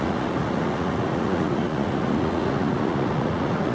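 Steady, loud traffic noise, an even rumble that neither rises nor falls.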